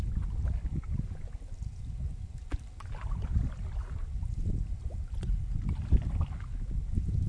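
Canoe being paddled: water swishing at the paddle strokes over a steady low rumble, with a few short sharp knocks, such as the paddle or gear tapping the hull.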